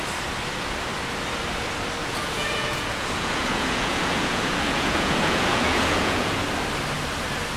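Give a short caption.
City street ambience.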